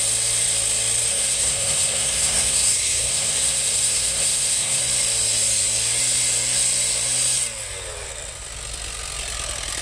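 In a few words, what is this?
disc cutter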